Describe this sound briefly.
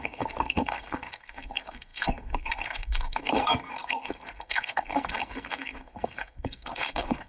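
Close-miked wet mouth sounds of eating spicy tteokbokki with thick Chinese glass noodles: irregular sticky chewing, lip smacks and slurps.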